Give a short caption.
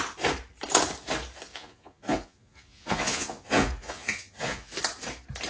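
Slime being squeezed, stretched and kneaded by hand, giving irregular sticky clicks and pops.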